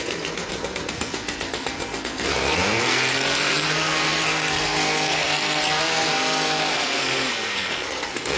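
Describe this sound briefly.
Two-stroke chainsaw running and cutting into a wooden log, its engine revved up and down several times.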